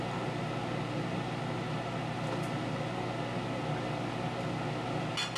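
A steady mechanical hum. Near the end come several quick sharp clinks of a glass plate as a wooden spatula scrapes diced potato off it into a stew pot.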